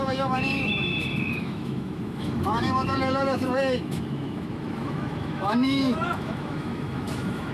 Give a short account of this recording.
Water salesman in a sleeper bus. Zoom H2n + Soundman OKM